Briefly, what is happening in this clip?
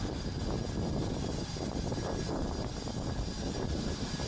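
Two rear-mounted turbofan engines of a Bombardier CRJ regional jet running as it taxis: a steady low rumble with a faint high whine above it.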